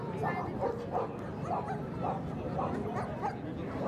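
A dog barking in a steady run of short barks, a little under two a second, over background voices.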